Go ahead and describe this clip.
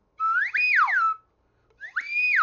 Sound effects > Objects / House appliances
A slide whistle up and down.